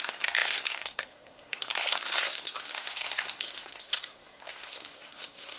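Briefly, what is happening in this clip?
Paper food wrapper crinkling and rustling as it is handled around a burger. It starts with scattered light rustles and taps.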